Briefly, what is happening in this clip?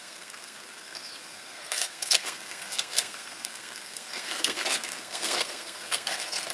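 Beef sizzling on a grill: a steady hiss with spells of crackling and popping fat.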